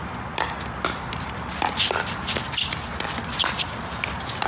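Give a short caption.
Pickleball rally.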